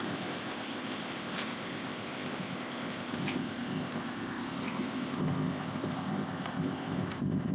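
Steady low rumble of road traffic, with a few small clicks and a brief louder rumble about seven and a half seconds in.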